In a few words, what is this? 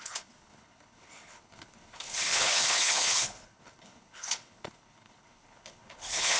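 knitting machine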